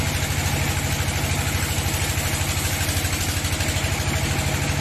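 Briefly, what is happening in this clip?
Sawmill band saw running and ripping lengthwise through a large log: a loud, steady machine hum with a hiss of the blade cutting the wood.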